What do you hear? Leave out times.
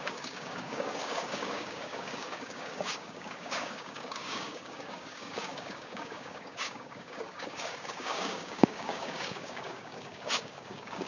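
Farmed catfish thrashing at the surface of a pond as they feed on pellets.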